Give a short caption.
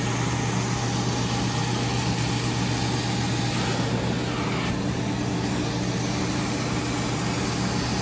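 Upholstery extraction machine running steadily: its vacuum motor hums while a clear-headed upholstery wand is drawn across the fabric of a chair.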